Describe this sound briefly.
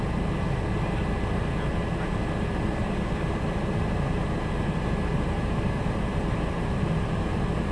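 Helicopter in flight heard from inside the cabin: a steady drone of rotor and engine, with a few constant high whining tones over it.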